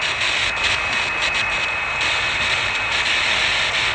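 Steady hiss of static from a smartphone ghost-box app, broken by a few brief dropouts, with a faint high steady tone through the first half.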